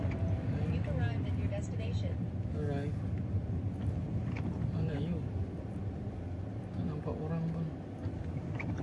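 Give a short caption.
Inside a car's cabin while driving slowly: a steady low engine and road rumble, with scattered sharp clicks.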